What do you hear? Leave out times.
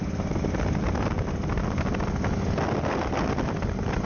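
Cruiser motorcycle running steadily at road speed, heard from the bike itself with wind and road noise.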